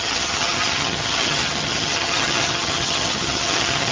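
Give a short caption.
Heritage locomotive running steadily along the line, heard from beside the cab.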